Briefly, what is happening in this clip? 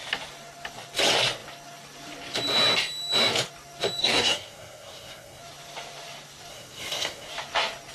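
A drain-cleaning machine's chain knocker head spins inside a clogged drain pipe, rattling and clanking against the pipe in irregular bursts over a steady low hum.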